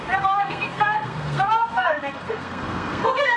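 A woman speaking through a megaphone in short phrases with pauses, over a low steady hum.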